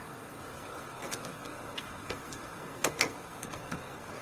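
Light clicks and ticks of the guard strips being snapped onto the galvanized wire-mesh rabbit cage door, with two sharper clicks about three seconds in, over a faint steady hum.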